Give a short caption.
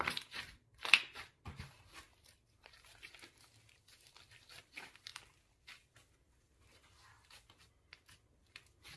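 Slime being mixed and squeezed by hand, giving bouts of sharp crackling and popping clicks with quieter crackles between. It happens in three bouts.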